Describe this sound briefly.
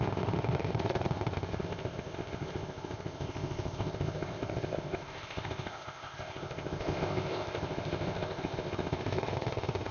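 Motovox minibike's modified Predator 224cc single-cylinder engine running hard and steady under load.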